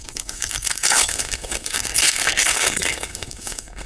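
Foil trading-card pack being torn open and crinkled by hand, with the loudest rips about a second in and just after two seconds.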